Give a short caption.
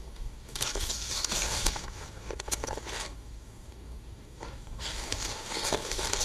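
Close handling noise: rustling and sharp clicks as hands and clothing rub against the camera.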